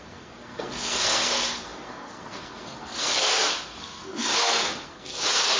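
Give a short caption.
A painting tool working on the canvas.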